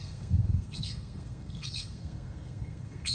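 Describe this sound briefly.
Small birds chirping.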